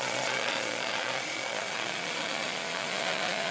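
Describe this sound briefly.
Corded electric jigsaw cutting through a board, running steadily at one pitch.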